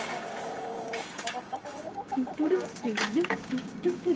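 Chickens clucking: a run of short, bending calls, with two sharp clicks about three seconds in.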